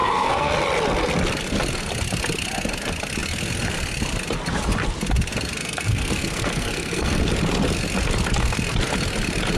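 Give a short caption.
Mountain bike descending a rocky singletrack trail: tyres rolling over stones and the bike rattling, with frequent sharp knocks from bumps.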